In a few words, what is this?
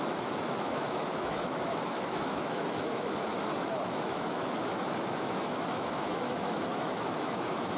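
rushing water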